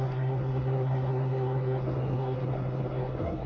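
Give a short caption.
JR Freight DF200 diesel-electric locomotive passing at the head of a container freight train.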